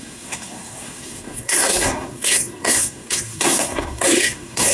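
A spatula scraping and turning sliced ivy gourd in a metal kadai: a quiet start, then from a little under two seconds in a quick run of scraping strokes, roughly two a second, as the vegetables fry in the masala.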